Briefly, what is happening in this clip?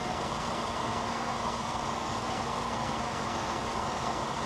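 P-51D Mustang's Packard Merlin V-12 engine running loud and steady with a constant drone.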